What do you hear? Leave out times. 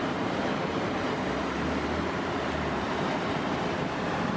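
Ceccato Aries rollover car wash running a brush pass: its blue cloth brushes spin against the car as the gantry travels along it, a steady loud mechanical noise without a break.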